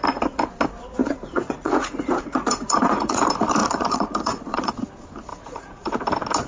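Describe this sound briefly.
Irregular light clicks and rattles of the aluminium clamping plate being screwed by hand onto the Parkside PDM 600 lathe's spindle thread and tightened.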